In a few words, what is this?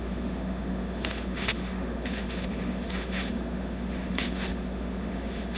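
trading cards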